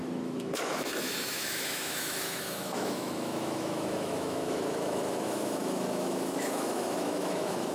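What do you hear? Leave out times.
Stockholm C6 metro train coming to a stop at a platform, with steady motor tones.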